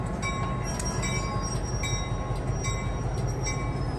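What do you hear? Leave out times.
EMD GP15-1 diesel locomotive's engine running with a steady, heavy low rumble.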